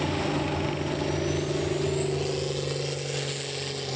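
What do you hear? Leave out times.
John Deere pulling tractor's diesel engine at full throttle, hauling a weight-transfer sled.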